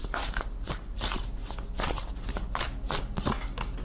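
A deck of oracle cards being shuffled by hand, a quick irregular run of card snaps at about four a second.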